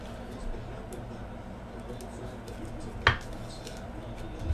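Hard plastic card holders being rummaged through and handled, with light clicks, one sharp plastic click about three seconds in and a low thump near the end.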